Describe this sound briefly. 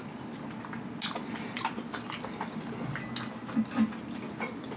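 A person chewing a mouthful of cheesy meatball with the mouth closed, making soft mouth clicks and smacks.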